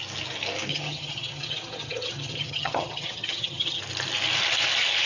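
Ghee and oil sizzling in a non-stick frying pan, growing much louder about three and a half seconds in as pieces of marinated chicken are laid into the hot fat. A brief knock about two and a half seconds in.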